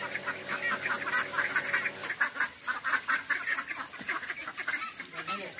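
A flock of domestic ducks quacking in a rapid, overlapping chatter.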